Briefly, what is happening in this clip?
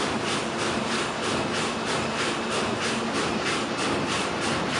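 Van de Wiele VTR33 carpet weaving loom running at speed.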